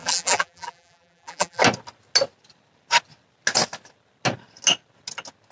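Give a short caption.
Ratchet wrench clicking as it turns the forcing screw of a gear puller drawing a stuck AC compressor clutch pulley off its shaft.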